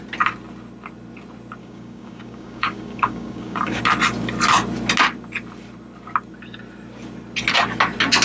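Small hand tools and wire being handled on a workbench mat: scattered light clicks, taps and rustles in a few short clusters, the busiest from about three and a half to four and a half seconds in and again near the end.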